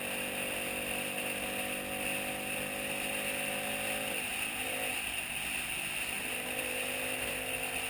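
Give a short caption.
Small motorcycle engine running under way, with a steady hiss of wind and road noise.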